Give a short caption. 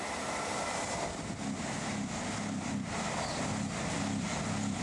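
Diesel passenger trains passing on the railway. A pair of CrossCountry Voyager diesel multiple units approach and grow steadily louder, with a deep engine rumble.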